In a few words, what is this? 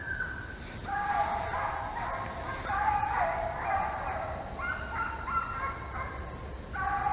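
beagle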